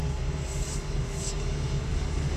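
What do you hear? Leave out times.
Car driving slowly on a wet road, heard from inside the cabin: a steady engine and tyre rumble with a held low hum.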